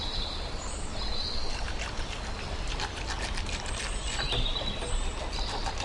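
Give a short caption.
Wire whisk stirring in a stainless-steel saucepan, its wires ticking faintly and irregularly against the pan. Faint bird chirps sound in the background now and then.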